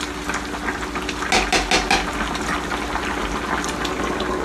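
A plastic ladle stirring soup in a nonstick skillet, knocking against the pan four times in quick succession about one and a half seconds in, with one more clink near the end, over a faint steady hum.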